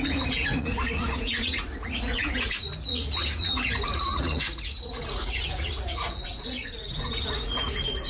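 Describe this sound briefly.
Mixed cage birds, budgerigars among them, chirping and twittering without pause.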